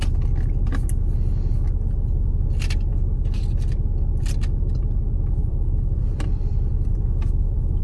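Steady low rumble of a parked car idling, heard inside the cabin, with scattered light clicks and taps as wooden chopsticks pick at food.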